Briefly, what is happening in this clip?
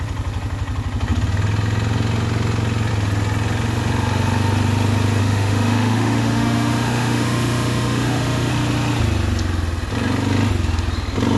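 ATV engine running steadily under way.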